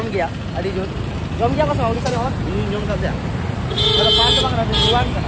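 Street traffic rumbling, with a vehicle horn sounding twice about three and a half seconds in: a longer toot, then a short one.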